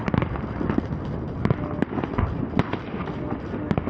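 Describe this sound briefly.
Fireworks going off over the city.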